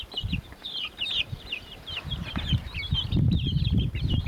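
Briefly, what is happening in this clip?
A flock of young chickens peeping and cheeping nonstop in short high calls while they peck at bread.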